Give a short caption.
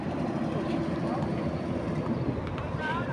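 Pickup basketball game on an outdoor concrete court: a ball bouncing with repeated sharp knocks and players' voices calling out, over a steady hum of road traffic.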